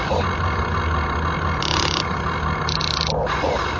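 Huina 1592 1:14 scale RC excavator running: a steady engine-like hum, with short bursts of high electric-motor and gear whirring about two seconds and three seconds in.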